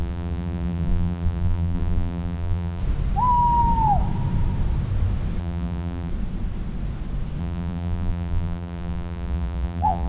Soundscapes > Nature
AMBIANCE nocturne chouette hulotte + insectes (niveau bas) - night atmosphere with tawny owl, very low record
Une ambiance enregistrée de nuit, silence et chouette hulotte, niveau très faible (à remonter) - night atmosphere with tawny owl and insects, silence, very low record, couple ORTF